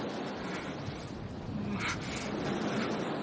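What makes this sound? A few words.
ocean surf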